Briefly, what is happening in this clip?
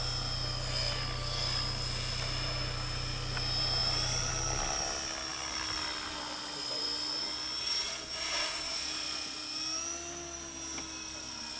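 Align T-Rex 500 electric RC helicopter with a Scorpion brushless motor in flight: a high steady whine from motor and rotor head, its pitch wavering up and down as it manoeuvres.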